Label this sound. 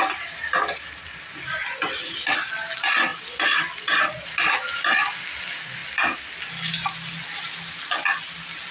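spatula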